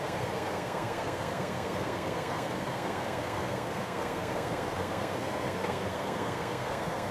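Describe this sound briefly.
Water from a small rock cascade on the Erskine River, rushing and churning steadily into the pool below, with no break.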